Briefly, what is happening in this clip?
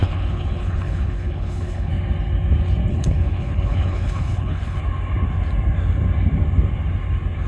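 Steady low rumble with a faint constant hum underneath, no distinct events.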